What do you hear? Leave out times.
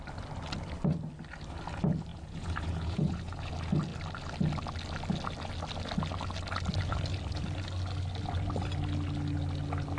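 Metal serving spoon knocking and scraping against a cast-iron potjie pot as oxtail stew is ladled out, with thick sauce pouring and dripping back.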